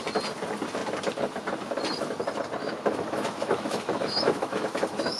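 Flock of pigeons pecking grain from a wooden trough feeder: a dense, fast clatter of beak taps. A few short high-pitched chirps come in around the middle and near the end.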